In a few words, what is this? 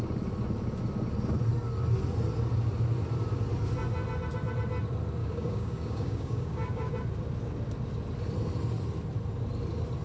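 bus engine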